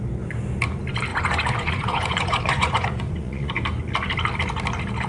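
A paintbrush swished and rinsed in a jar of water: a run of irregular splashing, dripping liquid sounds beginning about half a second in, over a steady low background hum.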